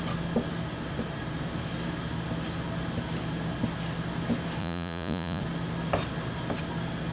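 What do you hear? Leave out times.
Kitchen work sounds: scattered clinks of dishes, glass and utensils over a low steady hum.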